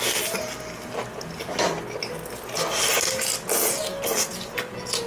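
Close-miked chewing of a big mouthful of lettuce wrap with rice and spicy chicken: irregular crunching of the lettuce leaves with wet smacking mouth sounds.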